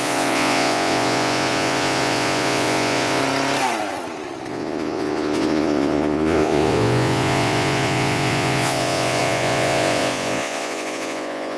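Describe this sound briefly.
Two-stroke gas chainsaw running steadily as it cuts into a pumpkin.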